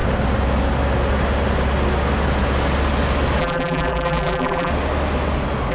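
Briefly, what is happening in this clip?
Double-decker tourist bus driving through city streets, heard from its upper deck: a steady engine and road rumble with traffic around.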